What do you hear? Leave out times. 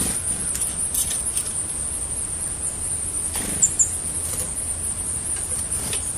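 A steady high-pitched insect trill, typical of autumn crickets.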